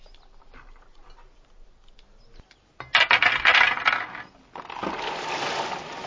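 Rosehips dropping onto a metal tray, a quick clatter of small light impacts about three seconds in. Near the end comes a rushing pour as a colander of rosehips is tipped into a metal cauldron.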